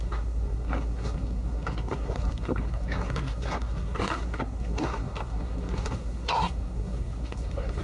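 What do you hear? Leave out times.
Close-miked chewing of a soft mochi daifuku, with many small wet clicks and lip smacks of the mouth, over a steady low hum.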